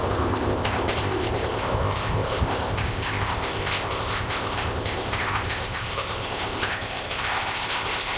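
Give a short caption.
A theme-park ride vehicle running on its track.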